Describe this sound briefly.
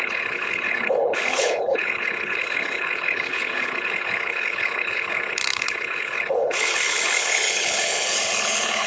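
Electric gear motors of a toy RC excavator whining steadily as it digs, swings its boom and moves its bucket, the pitch shifting as each motion starts and stops, with a few louder noisy bursts of loose stones and dirt as the bucket scoops and drops its load into the RC dump truck.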